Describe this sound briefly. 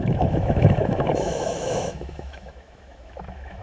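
Scuba diver breathing through a regulator underwater.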